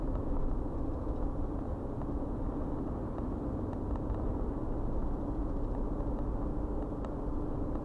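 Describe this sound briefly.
Steady road and engine noise inside a car's cabin cruising at about 35 mph, with a steady low hum.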